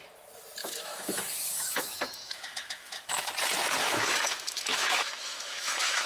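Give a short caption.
Gear being handled close to the camera: rustling, scattered clicks and light jingling.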